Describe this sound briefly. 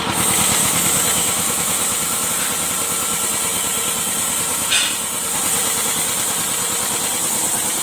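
Belt-driven piston air compressor running steadily.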